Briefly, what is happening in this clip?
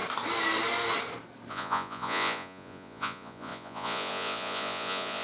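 Small electric motor driving the ladder actuator of a brick-built RC fire truck, lowering the ladder. It runs in a few short bursts.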